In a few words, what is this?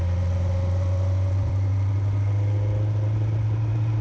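vehicle engine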